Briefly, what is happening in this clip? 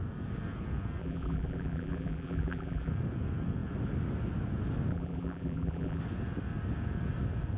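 Wind rushing over the camcorder microphone in a moving vehicle, with the vehicle's engine running steadily underneath as a faint whine.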